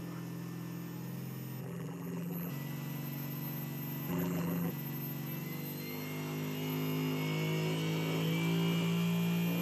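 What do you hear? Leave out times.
Brushless quadcopter motor spinning a propeller while the arm is held down, the throttle being raised.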